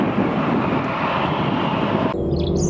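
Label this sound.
bird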